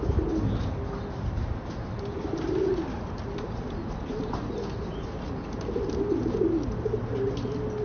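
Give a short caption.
Young racing pigeons cooing, several birds calling over one another in short, irregular low coos that keep up throughout.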